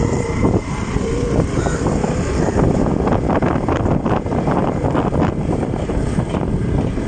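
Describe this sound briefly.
Wind gusting across a phone's microphone, a continuous low rumble with uneven buffeting.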